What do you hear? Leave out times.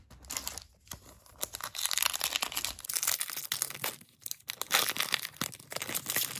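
A 1993-94 Skybox Premium basketball card pack being torn open.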